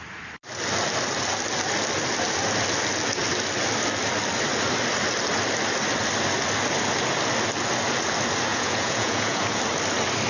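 Fast-flowing muddy floodwater rushing down a street, a loud, steady rush of water. A quieter water noise before it stops abruptly less than half a second in.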